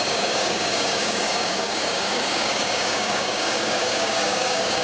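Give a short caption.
Homemade free-turbine gas turbine engine starting up on propane: a steady rushing roar of air and combustion, with a faint whine that slowly climbs in pitch as the turbine spools up.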